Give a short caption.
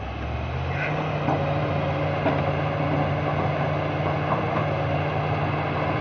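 XCMG XE370CA crawler excavator's diesel engine running steadily under working load.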